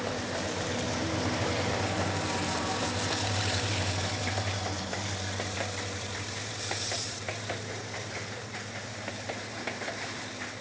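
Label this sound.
freight train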